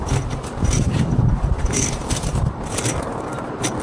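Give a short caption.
A small engine running steadily under repeated sharp snapping and crackling.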